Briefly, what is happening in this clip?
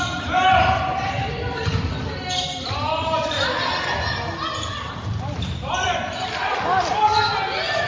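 A basketball being dribbled on a wooden sports-hall floor during a game, with repeated bounces. Players' and spectators' voices call out throughout, echoing in the large hall.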